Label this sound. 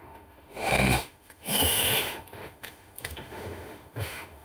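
throat clearing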